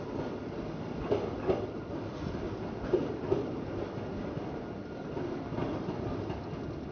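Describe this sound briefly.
Hakone Tozan Railway Moha 2 and Moha 1 electric cars pulling away.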